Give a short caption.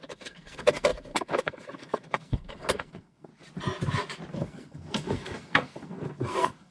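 Irregular clicks, knocks and rubbing as a metal RV converter/charger box is worked out of a tight cabinet opening, its wires scraping and rustling against the panel.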